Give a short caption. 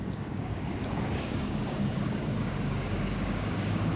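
Steady road noise of motor traffic on a city street, with car and motorcycle engines passing.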